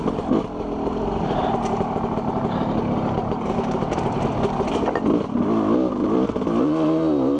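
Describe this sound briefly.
TM Racing 300 two-stroke enduro engine being ridden on a dirt trail, heard from the rider's helmet.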